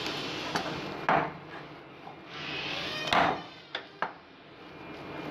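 Hands kneading and pressing soft, risen maida dough in a glass bowl, a rustling squish broken by several sharp knocks against the bowl, the loudest about three seconds in.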